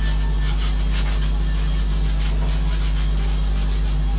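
A hand tool rubs on a carved wooden workpiece in short, irregular strokes, a few a second, over a steady low electrical hum that is the loudest thing throughout.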